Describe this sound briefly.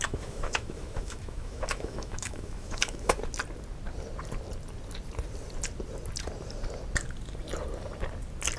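Close-up mouth sounds of a person eating rice and chicken curry with her hands: wet chewing and lip smacking, with many sharp clicks and a few longer, louder wet sounds.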